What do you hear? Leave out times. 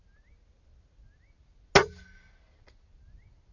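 A single shot from an FX Impact M3 PCP air rifle fitted with a Reflex Douxsilencer.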